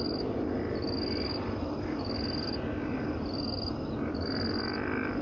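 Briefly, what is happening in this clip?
An animal call.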